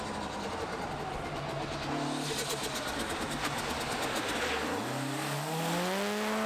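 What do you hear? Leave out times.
Rally car engine driven hard through the gears, its pitch climbing with each gear and dropping at every shift, over and over.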